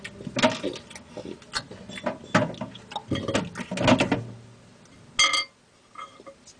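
Irregular knocks, taps and clatter from hands moving toys and the camera about, with a short high squeak about five seconds in.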